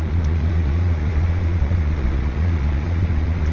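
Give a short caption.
Rain on a moving car, with tyres hissing on the wet road, over a steady low engine and road drone heard from inside the cabin.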